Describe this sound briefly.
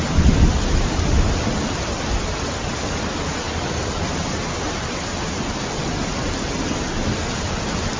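Steady rain with rolling thunder.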